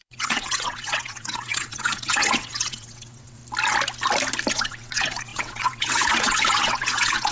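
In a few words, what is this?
water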